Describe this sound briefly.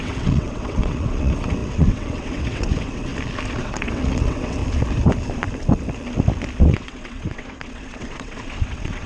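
Mountain bike riding a singletrack trail: steady rumble of the tyres on the dirt.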